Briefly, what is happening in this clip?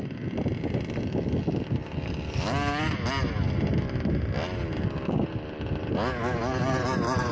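Two-stroke petrol engine of a Rovan Baja 1/5-scale RC buggy, running on its freshly overhauled carburettor. It revs up and down in several bursts as the buggy drives.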